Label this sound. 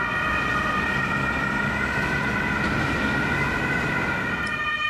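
siren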